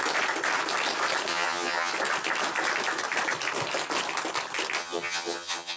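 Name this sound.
applause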